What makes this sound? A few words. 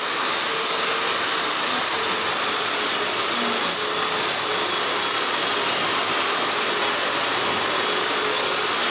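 power tool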